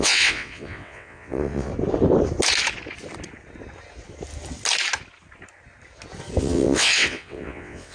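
Smith & Wesson M&P15-22 .22 rimfire rifle fired four single shots, each a sharp crack, about two seconds apart.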